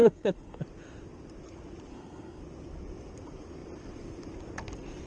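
Fast river water running over a shallow riffle: a steady, even rushing. A few quick spoken syllables come at the very start.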